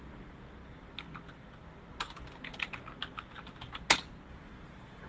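Computer keyboard typing: a couple of keystrokes, then a quick run of about a dozen clicks as a short terminal command is typed. It ends with one much harder keystroke about four seconds in, the Enter key that runs the command.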